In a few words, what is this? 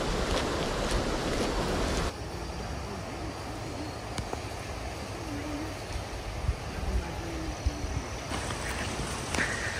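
footsteps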